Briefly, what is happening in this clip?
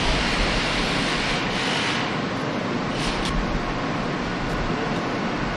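Car assembly plant machinery running with a steady low rumble.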